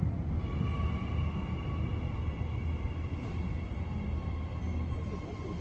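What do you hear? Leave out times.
New Intercity Fleet electric train at the platform.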